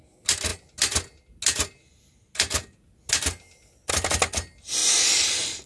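Keys of a 1969 Remington Ten Forty manual portable typewriter being struck, the type bars hitting the platen one at a time, about one strike every half second to second. A quick run of strikes comes about four seconds in, then a longer hiss-like sound of under a second near the end.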